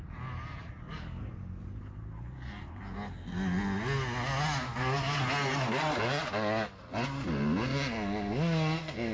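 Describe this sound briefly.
Motocross bike engines revving hard, the pitch repeatedly climbing and dropping with throttle and gear changes.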